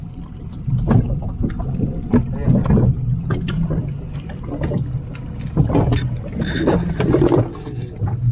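Fishing boat's engine running with a steady low drone, with sharp knocks and clatter on the deck throughout.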